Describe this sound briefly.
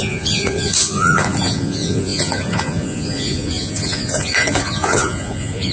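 Hard coconut shell being prised off the kernel with a curved metal tool.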